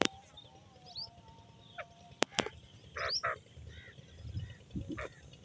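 Grey francolin (teetar) calling: a pair of short pulsed notes about halfway through, followed by a few fainter short notes, with small high chirps around them. A few sharp clicks come before the calls, two of them close together.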